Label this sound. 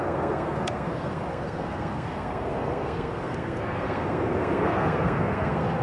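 aircraft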